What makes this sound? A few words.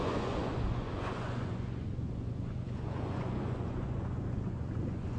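ocean waves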